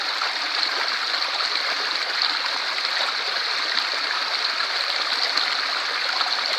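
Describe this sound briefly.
Shallow rocky stream running over small cascades between stones.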